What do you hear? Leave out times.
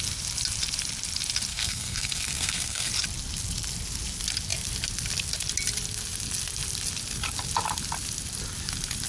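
Perch fillets frying in butter in a metal pan over a wood fire: a steady sizzle with scattered sharp pops and crackles.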